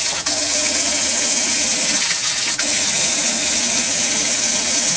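Water running steadily from the spout of a stainless steel bath-shower mixer tap, its diverter rod pushed down to send the flow to the spout rather than the shower head.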